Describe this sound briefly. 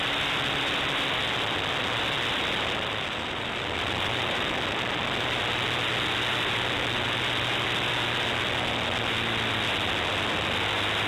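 Four-stroke OS FS-120 Surpass III glow engine of a radio-controlled model aircraft, running in flight and heard through a wing-mounted onboard camera with heavy wind rush.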